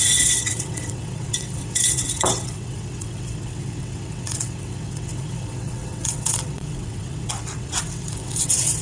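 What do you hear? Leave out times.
Tableware and a glass jar being handled on a kitchen countertop.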